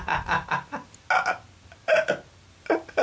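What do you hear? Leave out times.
Hearty laughter.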